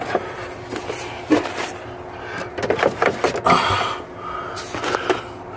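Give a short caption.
Cables and a wiring harness being handled and tucked behind a plastic truck dash panel: irregular clicks, small knocks and rustles of cable and plastic.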